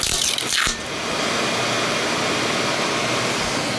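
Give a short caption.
Printed PLA figure being pried and torn off the masking-taped bed of an Anet A8 3D printer.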